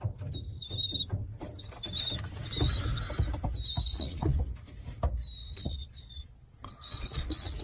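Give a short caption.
Young pigeon (squeaker) giving high, thin squeaks in short repeated runs, with soft scuffles and wing flaps against a hand and the wooden loft floor.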